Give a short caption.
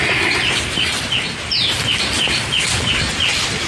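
Birds calling outdoors: rapid runs of high chirps with short falling whistled notes over them, faint, with a few scattered clicks.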